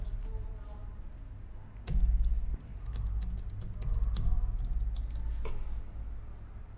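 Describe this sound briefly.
Typing on a computer keyboard in irregular runs of keystrokes, with a few mouse clicks, while a login email and password are entered.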